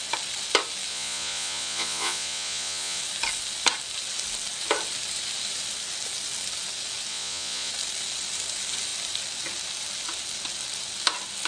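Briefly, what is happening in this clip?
Mushrooms and rice cakes frying on a rectangular grill pan in a steady sizzling hiss. Sharp clicks scattered throughout are the metal tongs tapping the pan as pieces are turned.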